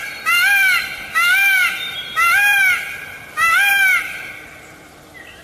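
Peacock calling: a run of five short calls about a second apart, each rising and then falling in pitch, stopping about four seconds in.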